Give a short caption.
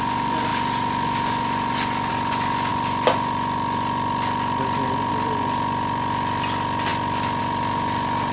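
Air compressor running steadily, a constant drone with a high whine, supplying the spray gun's air hose for clear-coating.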